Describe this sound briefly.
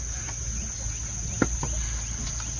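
A steady high insect drone runs throughout.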